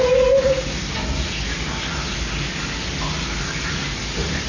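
Buttermilk-battered chicken wings frying in oil in a cast iron skillet, a steady sizzle. A short rising tone sounds near the start, and a single sharp knock about four and a half seconds in.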